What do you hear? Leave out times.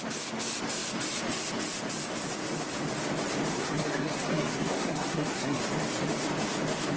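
EPS cup printing machine running.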